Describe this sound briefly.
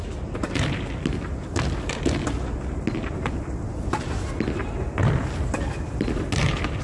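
A ball being hit against a wall over and over.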